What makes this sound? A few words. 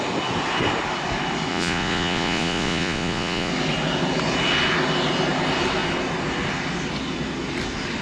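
jet engine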